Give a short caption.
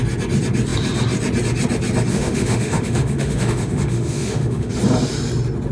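Wax crayon rubbed rapidly back and forth on paper, a steady scratchy run of many quick strokes, filling in a large area of sky with blue.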